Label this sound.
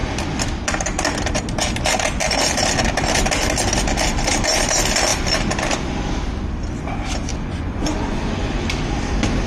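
ratchet wrench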